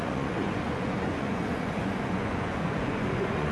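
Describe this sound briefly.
Town-centre street ambience: a steady wash of distant traffic and city noise.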